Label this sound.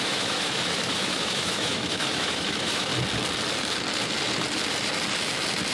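rain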